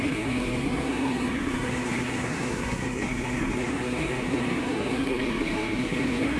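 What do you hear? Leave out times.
Frontier OS23 portable bandsaw mill's small gasoline engine idling.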